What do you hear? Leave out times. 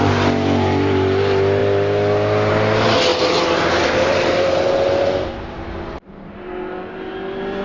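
Track cars passing one after another at speed, their engines revving up with rising notes and gear shifts.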